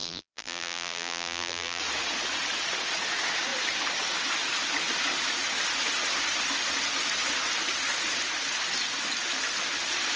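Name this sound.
waterfall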